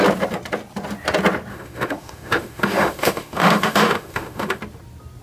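Irregular knocks, taps and rustling of handling, with the loudest knocks a little past the middle.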